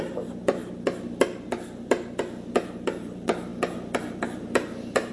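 Chalk striking and scraping on a chalkboard as kanji are written: a quick, uneven series of short sharp taps, about four a second, over a faint steady hum.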